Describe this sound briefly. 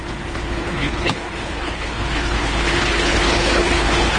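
A car idling in a drive-thru lane, heard from inside the car.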